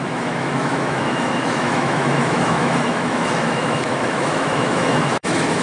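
Steady loud roar of plating-line equipment, air-moving fans and blowers running, with a low electrical hum and a faint high whine. It cuts out for an instant near the end, then carries on.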